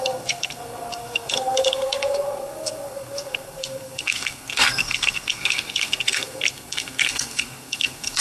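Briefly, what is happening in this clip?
Irregular small metallic clicks, taps and light scrapes of a Bolex pin-removal tool being fitted and worked against a bare camera mechanism plate.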